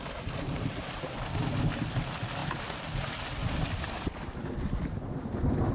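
Water gushing and spraying from a broken PVC water line, a steady hiss. About four seconds in it gives way to wind blowing on the microphone.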